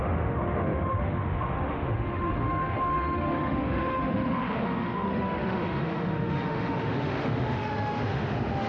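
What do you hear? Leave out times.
Twin-engine widebody airliner climbing out overhead on departure.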